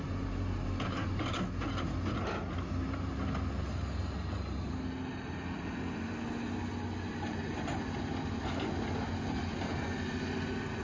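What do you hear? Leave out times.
Heavy diesel engines of an excavator and dump trucks running steadily, the engine note shifting a little as the machine works, with several sharp knocks and clanks.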